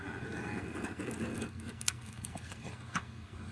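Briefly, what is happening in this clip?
Becker BK2 knife blade shaving thin curls down a wooden stick to make a feather stick.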